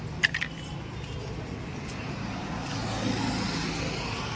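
Street traffic noise with a steady low hum, swelling as a vehicle passes about three seconds in. A single sharp click about half a second in.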